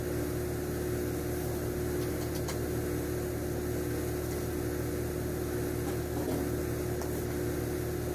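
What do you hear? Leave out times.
Steady low mechanical hum of a running motor or fan unit, unchanging throughout, with a couple of faint knocks.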